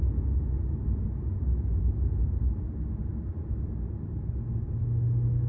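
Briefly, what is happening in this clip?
Porsche Boxster/Cayman's flat-six engine and tyre rumble heard from inside the cabin while driving. The engine tone holds at a few steady pitches.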